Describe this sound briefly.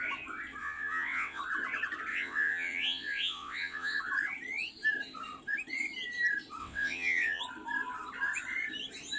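White-rumped shama singing and calling: a fast, unbroken stream of varied whistled notes with quick rising and falling sweeps, as in a shama's mating calls.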